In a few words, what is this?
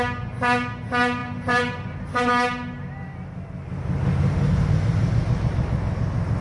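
train horn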